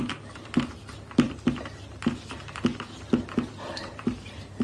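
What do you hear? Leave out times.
Felt-tip marker writing on mirror glass.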